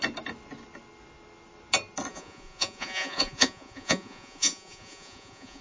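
Steel wrench clicking and clinking against the collet nut of a DeWalt 611 router as it is fitted on to tighten the collet. About a dozen sharp metallic clicks come at uneven intervals, with a brief rattle near the middle.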